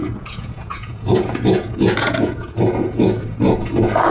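A sow grunting in short, regular grunts, about three a second, starting a little over a second in.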